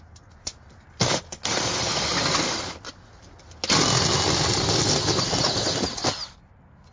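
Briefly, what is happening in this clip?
Cordless drill driving a hole saw through a kiln's sheet-metal jacket. A few short bursts come first.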